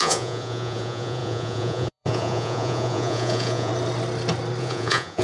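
Benchtop drill press running with a steady hum as its step drill bit bores into a cast mild-steel nut cap. The sound cuts out for a moment about one and a half seconds in, and there is a sharp click near the end.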